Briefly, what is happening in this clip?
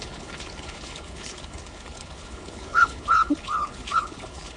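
Four-week-old Finnish Lapphund puppies squeaking.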